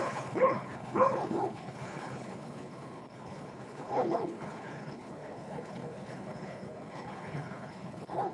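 A dog giving short, rising-and-falling whines: three in quick succession near the start, then single ones around the middle and near the end. Faint, steady insect chirping runs underneath.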